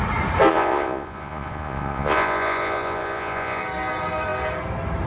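Diesel freight locomotive's multi-chime air horn: a short blast about half a second in, then a long blast of about two and a half seconds, over the steady low rumble of passing diesel locomotives.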